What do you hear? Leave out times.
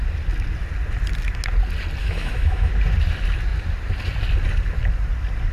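Wind buffeting the microphone in a gusting low rumble, over a steady hiss of choppy sea water washing and splashing around a sea kayak paddling through breaking waves.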